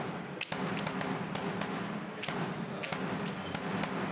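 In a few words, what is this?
bass drum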